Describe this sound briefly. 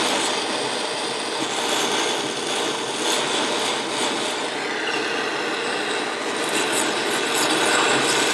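Handheld gas torch burning with a steady hiss, its blue flame heating a billet aluminium turbo compressor wheel so the wheel will slide onto the shaft.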